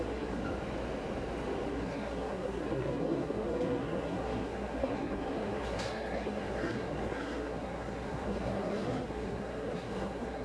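Running noise heard inside a Rinkai Line commuter train car (TWR 70-000 series) moving at speed: a steady rumble of wheels on rail with a low hum. A few short clicks from the rails come through.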